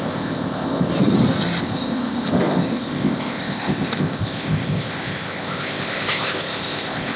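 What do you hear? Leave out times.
1/10-scale electric touring cars with 10.5-turn brushless motors lapping an asphalt track: the high whine of motors and gears swells and fades several times as cars pass, over a steady low background drone.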